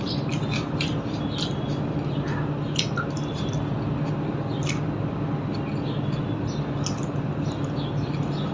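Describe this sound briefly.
Bare fingers mashing and mixing rice with mutton fat curry on a steel plate.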